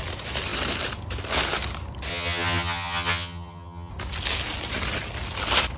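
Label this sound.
tissue paper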